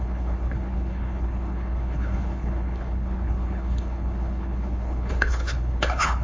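A few light clinks of cutlery against dishes, bunched together about five and a half seconds in, over a steady low hum.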